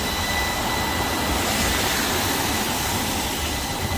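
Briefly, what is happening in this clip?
Modern low-floor trams on the Beijing Xijiao Line moving past at low speed.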